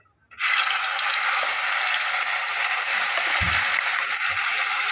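Wet ground masala paste tipped into hot oil, sizzling loudly: the sizzle starts suddenly about half a second in and carries on as a steady hiss.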